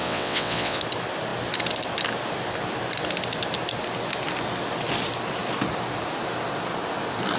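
Quick runs of small plastic clicks, a handful at a time with short gaps between, from the Missing Link toy figure from Monsters vs. Aliens being worked by hand to make its action, over a steady faint hiss.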